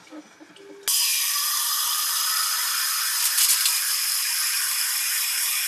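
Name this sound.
tap water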